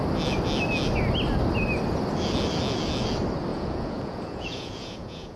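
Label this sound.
insects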